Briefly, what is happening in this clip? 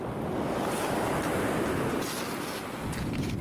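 Ocean surf.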